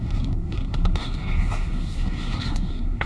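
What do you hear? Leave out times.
Pages of a hardcover picture book being turned and handled: paper rustling with small taps and scrapes from the hands, over a low steady hum.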